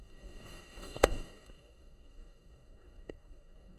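A 54-degree wedge chip shot: a short swish of the swing, then about a second in one sharp, crisp click as the clubface strikes the golf ball.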